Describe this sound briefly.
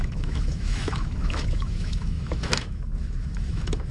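Steady wind rumble on the microphone over water at a plastic kayak, with scattered light knocks and scrapes as anchor rope is paid out over the side.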